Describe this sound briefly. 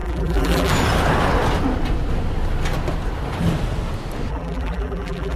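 1937 Ford's flathead V8 idling with a steady low rumble.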